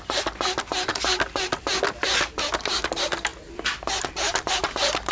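Hair cracking during a head massage: quick, irregular crisp snaps, several a second, as tufts of hair are gripped and pulled sharply.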